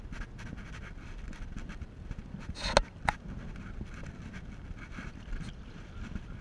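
Handling noise from a camera fixed to a fly rod during casting: steady wind and river hiss with light scraping, then a loud swish ending in a sharp knock about two and a half seconds in, followed by one short click.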